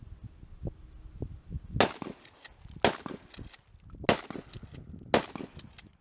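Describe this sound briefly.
Insects chirp steadily in a high, pulsing trill. Over it come sharp metallic clicks and clacks of a Norinco HP9 12-gauge pump shotgun being handled and loaded with shells.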